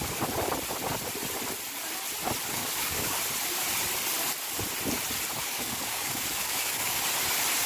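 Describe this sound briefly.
Heavy rain pouring down in a steady hiss, with strong wind gusting over the microphone in uneven rumbles.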